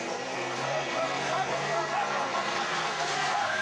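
Engines of two old truck-based autocross racers running hard side by side on a dirt track: a steady engine drone that grows slightly louder as they come closer.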